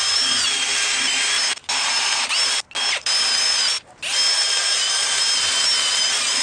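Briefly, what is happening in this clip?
Cordless drill spinning a foam polishing pad with scratch-remover compound over an alloy wheel rim. Its motor whines steadily, with a few brief breaks.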